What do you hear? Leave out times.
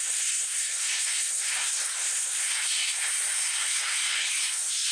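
Steady, loud hiss of a small hand-held air-powered sanding tool taking excess black paint off plywood.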